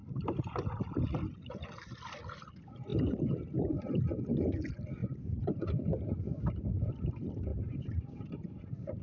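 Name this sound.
water splashing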